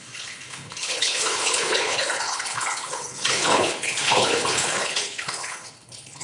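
Water running from a freestanding tub filler's spout into a plastic bucket that already holds some water, a steady splashing pour that fades out near the end as the tap is shut off.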